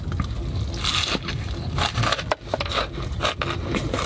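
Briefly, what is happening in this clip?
Close-miked chewing of a bite of burger, a steady run of irregular wet clicks and crunches from the mouth.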